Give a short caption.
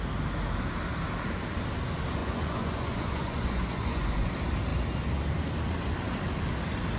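Steady city street traffic noise on rain-wet streets, with a deep rumble underneath and no single event standing out.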